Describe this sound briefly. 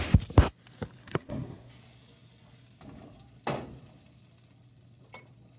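Quesadillas sizzling in a frying pan.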